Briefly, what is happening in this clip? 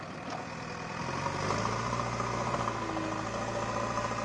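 JCB backhoe loader's diesel engine running while the front bucket works soil. It revs up under load a few times.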